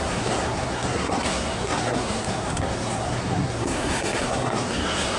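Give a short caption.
Steady background hiss with scissors snipping hair now and then.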